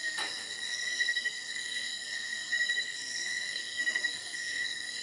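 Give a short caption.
Crickets or other night insects trilling steadily in a high, even tone, with a couple of faint knocks.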